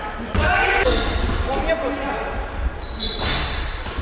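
Basketball play on a wooden gym floor: a sharp bang about half a second in, the ball bouncing, short high squeaks of shoes on the floor, and players' voices.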